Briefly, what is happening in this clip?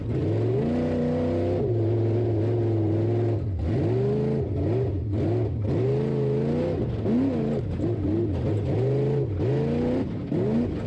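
Race vehicle's engine, heard from inside the cockpit.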